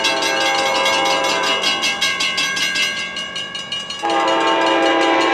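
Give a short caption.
Locomotive air horn sounding a series of long blasts for a grade crossing as the train approaches, the last blast dropping in pitch as the locomotive passes.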